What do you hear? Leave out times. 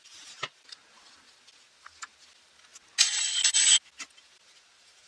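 Wooden parts of a home-made rounding jig being handled and set down: a few sharp wooden knocks.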